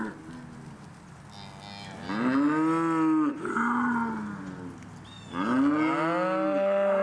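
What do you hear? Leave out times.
Pineywoods cattle mooing repeatedly.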